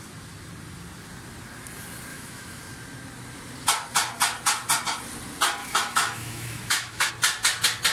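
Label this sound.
car starter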